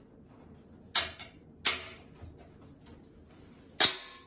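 Hand tools clicking against an aluminum catalytic converter shield as a knockout is pried loose: a few sharp metal clicks about a second in and just before two seconds, then a louder metallic clank with a short ring about four seconds in.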